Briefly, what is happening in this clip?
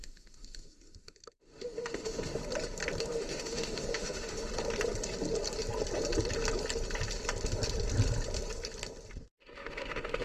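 Underwater sound: muffled water movement with fine crackling.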